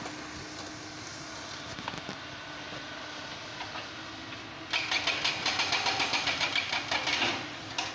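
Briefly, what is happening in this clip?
Hydraulic excavators working a rock slope, their diesel engines running under load.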